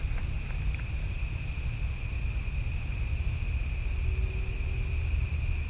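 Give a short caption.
Evening insect chorus: crickets trilling steadily as a constant high tone, over a low rumble on the microphone.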